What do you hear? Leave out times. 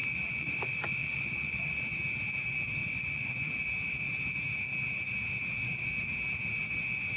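Night insect chorus: a steady high trill with a higher, rapidly pulsing one above it, over a low rumble. A few light knocks from handling gear.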